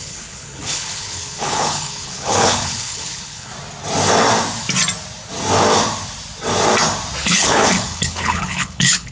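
Peanuts and red chillies sizzling in oil in a wok, the hiss swelling and fading roughly once a second. Near the end a metal spoon stirs them, scraping and clinking against the wok.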